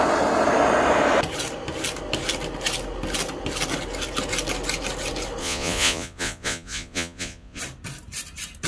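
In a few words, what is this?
metalworking tools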